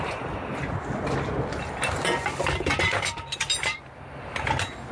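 Metal hand tools and sockets clinking against each other as they are handled in a tool tray. There is a quick run of sharp clinks in the middle and a single one near the end.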